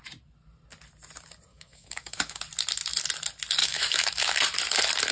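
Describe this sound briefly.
Foil wrapper of a Panini NBA Hoops trading-card pack crinkling and tearing as it is pulled open by hand.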